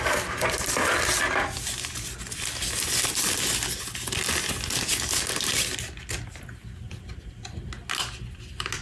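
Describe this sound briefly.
Cardboard retail box and its packaging handled by hand during unboxing: the box being opened, packaging scraping and crinkling, with irregular clicks and taps.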